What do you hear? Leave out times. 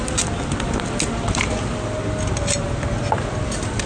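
Water splashing and sloshing in a steel basin as cut Romanesco cauliflower and other vegetables are washed by hand.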